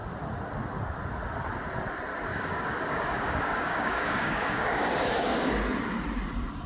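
A passing vehicle's rush of noise, swelling to a peak about five seconds in, dropping in pitch, then fading near the end.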